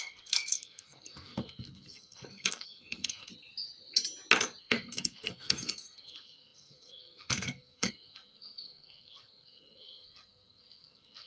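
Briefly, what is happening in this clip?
Irregular clicks and metallic clinks of an aluminium heatsink.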